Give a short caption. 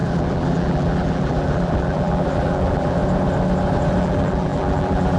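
Gyrocopter's engine and pusher propeller running at take-off power through the take-off roll and lift-off, with wind rushing over the open cockpit.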